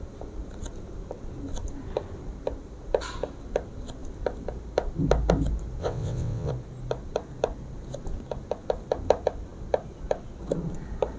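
Stylus tapping and scratching on a tablet screen during handwriting: a run of irregular light clicks.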